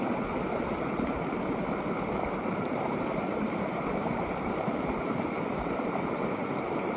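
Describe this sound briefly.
Shallow snowmelt mountain creek flowing steadily over rocks, an even rushing of water.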